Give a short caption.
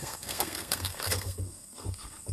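Quilted insulated window shades being handled and pressed into place against a car's windscreen and side window.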